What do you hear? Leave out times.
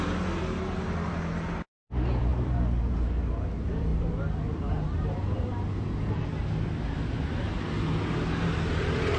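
Street traffic: motorcycle engines running and passing on a cobblestone street, with people's voices in the background.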